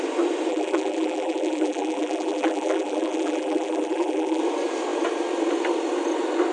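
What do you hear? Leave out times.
JCB backhoe loader running steadily while its bucket digs earth and stones.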